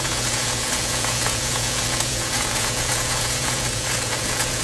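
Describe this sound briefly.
Welding crackle and sizzle as a metal door is welded shut, with a low steady hum beneath.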